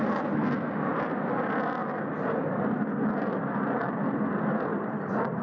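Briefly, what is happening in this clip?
Jet engine noise from a Sukhoi jet passing overhead.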